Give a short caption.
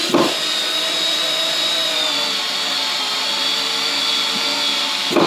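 Milwaukee M4 4-volt cordless screwdriver running steadily under load, driving a 3-inch screw into plywood.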